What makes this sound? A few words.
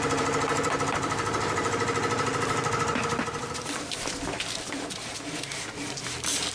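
jackhammer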